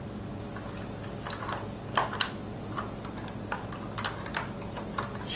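Irregular small clicks and clinks of metal parts as the centrifugal clutch weights and spring of a string trimmer are fitted back on by hand.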